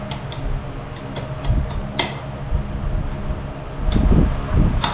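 Irregular light metal clicks and clinks of hand tools on a bolt, nut and washers as a rivet nut is set by hand in a steel part held in a vise, with a sharper click about two seconds in. A faint steady hum runs underneath.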